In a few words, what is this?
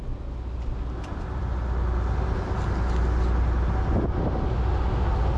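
engine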